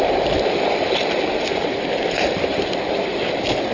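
Steady rush of a small creek flowing. A single sharp click about halfway through is the loudest sound, with a few fainter ticks around it.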